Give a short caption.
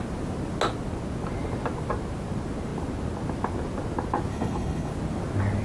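Hands handling the wiring and plastic parts inside a mobility scooter's front panel.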